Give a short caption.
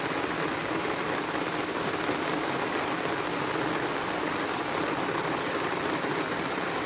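Heavy rain pouring steadily onto wet paved ground and trees: an even, unbroken hiss.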